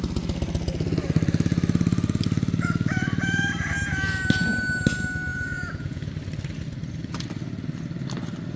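A rooster crows once, starting about three seconds in, one long held call of about three seconds. Under it a motorbike engine runs steadily, loudest in the first few seconds.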